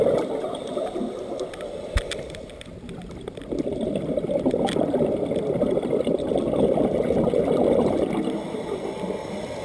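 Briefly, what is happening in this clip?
Scuba regulator exhaust bubbles from the diver's breathing, heard underwater.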